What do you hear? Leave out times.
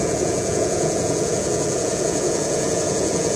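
G-scale model freight cars rolling over garden track: a steady rolling rumble of wheels on rail, with a steady high hiss under it.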